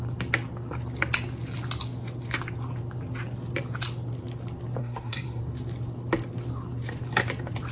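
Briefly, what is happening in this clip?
Close-up chewing of grilled pork chop: many small wet mouth clicks and smacks at an irregular pace, over a steady low hum.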